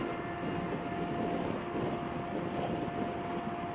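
Wind rushing over the microphone and a motorcycle running at road speed, with a steady pitched tone held all the way through.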